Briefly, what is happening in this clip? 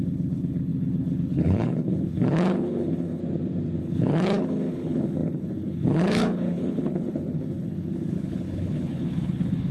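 2015 Mustang GT's 5.0 V8 idling through an aftermarket exhaust.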